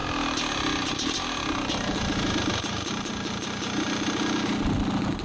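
Dirt bike engine idling steadily, with scattered sharp clicks over it.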